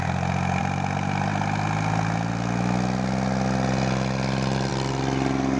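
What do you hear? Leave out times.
Escort tractor's diesel engine working under load as it drags an implement through sand.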